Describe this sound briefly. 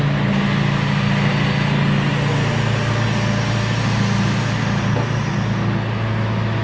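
Hitachi Zaxis 170W wheeled excavator's diesel engine running steadily under working load as the boom and bucket move, a constant low engine hum with hydraulic working noise.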